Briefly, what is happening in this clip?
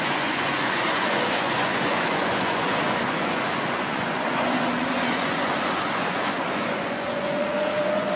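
Electric tram drawing away and accelerating past.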